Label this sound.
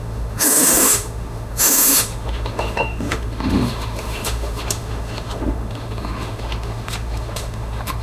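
eating noodles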